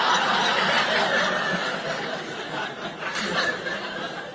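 Audience laughing, the laughter dying down gradually.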